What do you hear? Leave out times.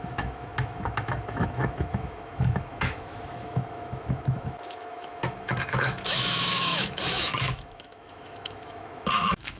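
Metal parts of a Makita 1125 planer being handled and fitted back together: scattered clicks, knocks and clinks.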